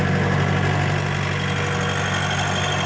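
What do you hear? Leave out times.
Volvo EW55 wheeled excavator's diesel engine idling steadily.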